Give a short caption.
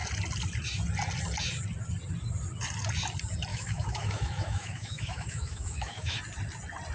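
Water splashing and dripping as a man wades through a river and hauls a wet fishing net, with irregular sloshes and drips, over a steady high-pitched buzz.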